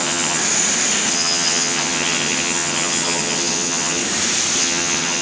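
Metrô Rio subway train moving along an underground station platform: a steady rumble of steel wheels on rail, with brief faint high wheel squeals.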